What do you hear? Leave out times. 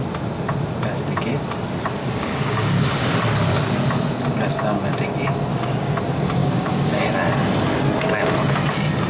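Steady low engine and road hum inside an automatic car's cabin while it drives along a town street, with faint voices at times.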